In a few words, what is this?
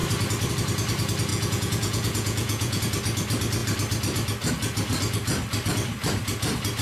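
motorcycle engine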